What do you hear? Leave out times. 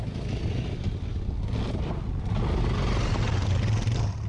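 Yamaha XT600E's single-cylinder four-stroke engine revving hard under load as the motorcycle climbs a steep trail of loose rocks, with the clatter and scrape of tyres over the stones.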